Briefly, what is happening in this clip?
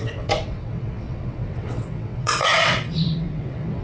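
Metal spoon clinking and scraping against cookware as boiled raw mango pieces are scooped into a plastic food-chopper bowl.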